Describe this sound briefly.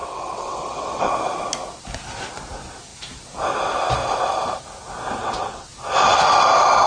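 A person's breathing close to the microphone: several long breaths with quiet gaps between, and a few faint clicks.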